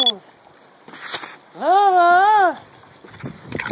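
A man's wordless drawn-out vocal exclamation: one held 'ohh' that rises, holds and falls, after a short falling call at the very start. A brief scrape about a second in and a few light knocks of handling near the end.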